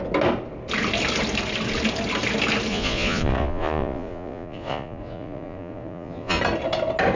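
Kitchen tap running into a steel sink for a couple of seconds while a small part is scrubbed under it, cut off by a sharp knock. A few metal clanks come before it from a gas-stove grate being lifted, and clinks near the end as kettles are set down on the stove's grate.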